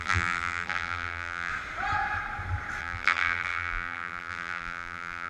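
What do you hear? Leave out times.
Ice hockey rink during play: a steady scrape of skates on the ice under a few sharp knocks of sticks and puck.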